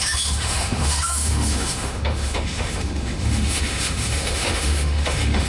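A rag wiping out a freshly honed engine cylinder bore, with scattered light clinks and knocks of handling on the metal block.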